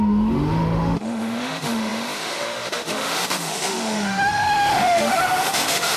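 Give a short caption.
Twin-turbo LS V8 of a Nissan 350Z drift car revving up and down again and again through sustained drifts, with the rear tyres squealing.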